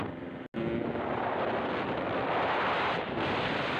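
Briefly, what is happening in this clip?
Yamaha RX-King's two-stroke single-cylinder engine running at a steady cruise, its pitch drifting gently, with wind rushing over the microphone.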